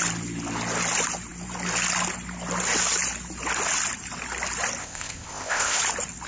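Footsteps wading through shallow floodwater among submerged grass, a swish of water about once a second.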